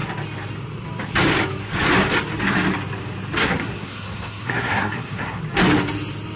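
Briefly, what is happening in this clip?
Diesel engine of a JCB excavator running steadily under load, while its bucket teeth strike, crunch and scrape against a concrete dam wall, breaking it up in repeated bursts with water splashing.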